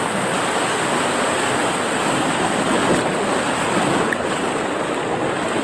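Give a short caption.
Rushing, splashing water of a wild-river water slide, heard from a camera riding down the flume in the current: a loud, steady rush of water.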